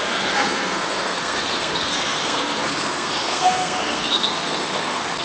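Small birds chirping here and there over a steady outdoor background hiss.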